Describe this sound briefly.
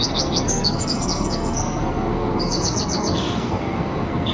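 Several small birds chirping.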